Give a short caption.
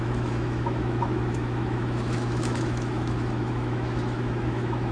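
A steady low hum, with faint soft rustles and plops as a thick creamy sauce slides from a stainless steel bowl onto chicken in a plastic-lined slow cooker.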